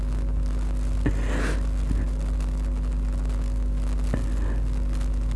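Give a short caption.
Steady low electrical hum, with a couple of faint clicks and a brief soft rustle.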